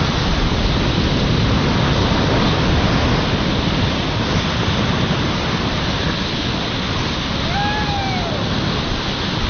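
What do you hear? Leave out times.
Colorado River whitewater rushing and splashing around a kayak as it runs a rapid, a steady loud wash of water with wind buffeting the action camera's microphone.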